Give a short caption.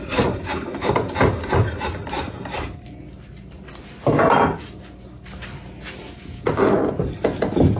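Drawknife shaving hard hickory.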